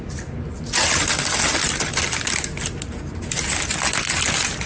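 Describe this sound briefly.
Crinkling of a deli-paper basket liner and clicking of metal tongs as crispy chicken tenders are set into the basket. There are two long stretches of crinkling, with scattered sharp clicks between them.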